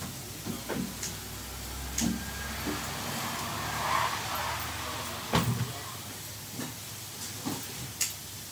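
Fish market background: scattered knocks and clatter, the loudest about five and a half seconds in, over a steady low hum.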